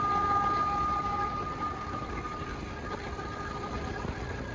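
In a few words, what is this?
bus horn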